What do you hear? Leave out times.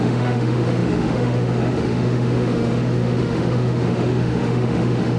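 Four Pratt & Whitney R-1830 radial engines of a B-24 Liberator, heard from inside the fuselage as the bomber moves on the ground.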